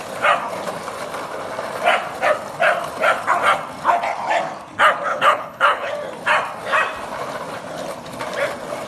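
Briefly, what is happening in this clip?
A pack of small terriers, Scottish terriers with a Sealyham and a Jack Russell, yapping in excited play.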